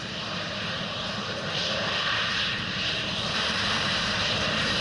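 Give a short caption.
Challenger MT775E rubber-tracked tractor's six-cylinder diesel engine running steadily under heavy load as it pulls a ten-furrow plough through stubble.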